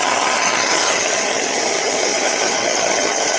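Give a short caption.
Hand-held hair dryer blowing.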